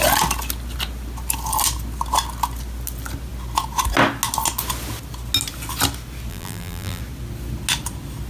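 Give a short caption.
Sticky slime being handled and dropped into a glass bowl.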